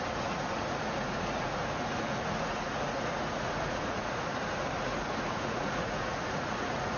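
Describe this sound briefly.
Industrial wide-belt sanding machine and its dust extraction running steadily with no workpiece in it, a dense even rush of noise with a faint whine that comes and goes.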